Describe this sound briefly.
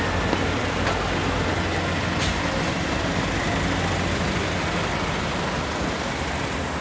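City street traffic: a steady wash of road noise with a low engine rumble from passing vehicles.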